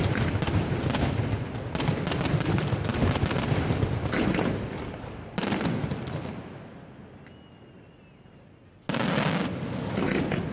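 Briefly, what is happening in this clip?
Senatore Fireworks aerial shells bursting in rapid volleys, a dense run of bangs and crackle in several waves.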